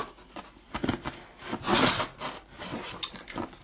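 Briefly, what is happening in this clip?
Cardboard shipping box being opened and rummaged through: irregular scraping, rubbing and rustling of the cardboard flaps.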